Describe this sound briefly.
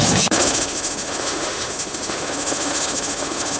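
Micro-Mesh 4000-grit sanding pad rubbed in short one-way strokes over a filled chip on a ceramic plate, a fine polishing stage where the patch starts to shine.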